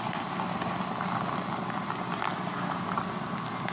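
Wood fire crackling in a stainless-steel fire pit: faint steady hiss with scattered sharp pops, two louder ones shortly after the start and near the end.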